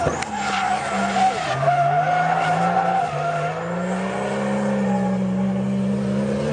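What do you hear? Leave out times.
Drift car's engine held at high revs while the rear tyres spin and squeal through a long, smoky slide.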